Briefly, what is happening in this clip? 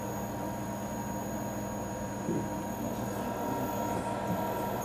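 Servo drive test bench running.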